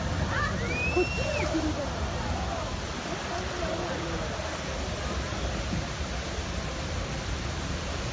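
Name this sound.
flowing water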